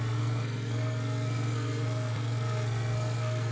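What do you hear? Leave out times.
Pelican MLT 1000 1 kVA portable generator engine running at a steady, even speed.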